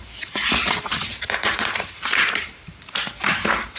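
Paper pages of a bound record book being handled and turned: irregular rustling and crackling of paper.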